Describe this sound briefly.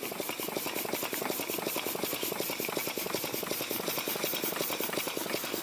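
Home-machined two-cylinder steam engine running, a rapid, even beat of exhaust puffs and mechanical clicks.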